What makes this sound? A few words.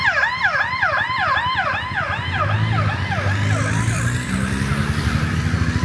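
siren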